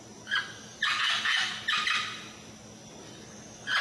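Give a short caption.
Parrot calling: short, harsh squawks in clusters of two to six.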